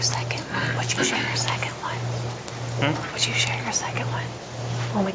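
Low whispered talk, soft and broken, over a steady low hum that swells and fades in a regular beat about one and a half times a second.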